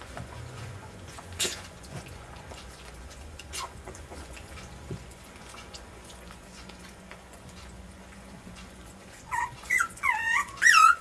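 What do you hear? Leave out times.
French bulldog puppies about three weeks old whimpering, squealing and yipping as they scuffle together, in scattered bursts.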